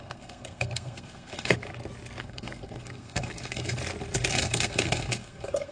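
Utility knife cutting a clear plastic blister away from a cardboard toy card, with the stiff plastic crackling and clicking irregularly, busiest about three and a half to four and a half seconds in.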